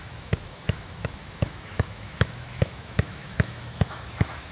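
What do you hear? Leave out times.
A football being juggled on the foot in keepie-uppies.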